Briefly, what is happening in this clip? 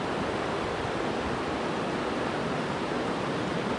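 Shallow, rocky mountain river running over rapids: a steady, even rush of water.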